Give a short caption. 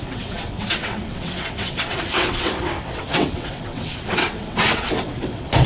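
Scattered clicks, taps and rustles of objects being handled on a desk, irregular and short.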